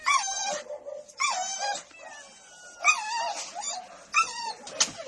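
A young animal in a pet carrier crying: four high, wavering, whining cries, with a couple of sharp clicks near the end.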